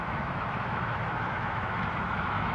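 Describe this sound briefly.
LMS Stanier Black 5 4-6-0 steam locomotive hauling a train of coaches at speed: a steady rush of exhaust and running noise that grows louder as it approaches.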